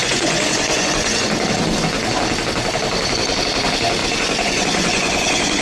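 Battery-powered hedgehog dog toy with its motor running: a fast, steady mechanical rattle.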